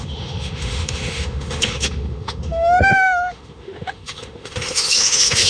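Macaque giving a single short, high-pitched call about three seconds in, with small clicks around it and a brief rustling hiss near the end.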